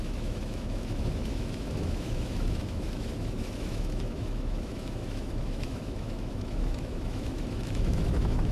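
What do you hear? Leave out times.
Rain falling on a car's windshield and roof over a steady low rumble of the car driving on a wet road, heard from inside the cabin.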